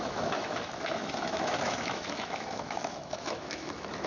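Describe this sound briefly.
Skateboard.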